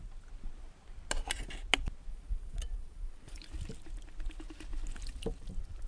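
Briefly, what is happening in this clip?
A metal ladle clinks against the inside of a steel milk can.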